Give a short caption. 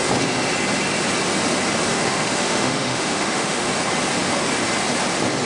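Sparkling-wine disgorging line running: an even, steady machine noise like a hiss, with a faint high whine held through it.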